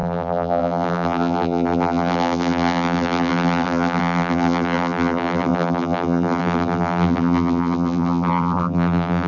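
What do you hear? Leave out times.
Engines of a pack of old cars and pickup trucks racing on an oval track, several at once.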